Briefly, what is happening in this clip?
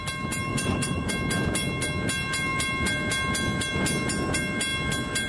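Canadian Pacific freight train's diesel locomotives approaching, their engines and wheels making a low rumble that swells and dips as they draw closer. A steady high tone with overtones and a fast ticking sounds over it throughout.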